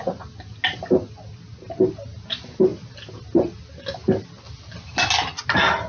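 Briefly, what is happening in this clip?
A person chugging a glass of Coca-Cola.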